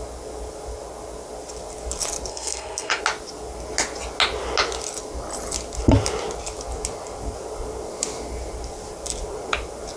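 Small hard objects being handled, faint overall: scattered light clicks and taps for a few seconds, one duller thump about six seconds in, then a few more clicks near the end.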